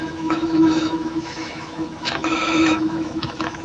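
Several computer keyboard keystrokes clicking sparsely over a steady low hum.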